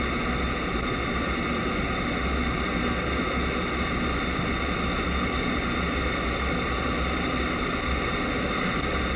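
Steady rushing air noise inside an Airbus A330-200's cockpit in flight, with a few faint steady tones through it. It fades out near the end.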